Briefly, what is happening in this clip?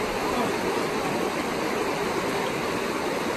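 Shallow, rocky mountain creek flowing: a steady rush of water.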